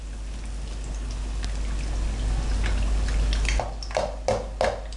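Hot frying oil sizzling as fried lentil fritters are lifted out in a steel mesh strainer, oil dripping back into the pan. A few sharp clinks of the metal strainer and spoon come about four seconds in.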